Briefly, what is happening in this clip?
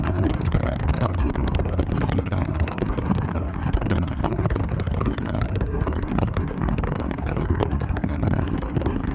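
Road and wind noise of a car driving at speed, heard from inside: a loud, dense rumble.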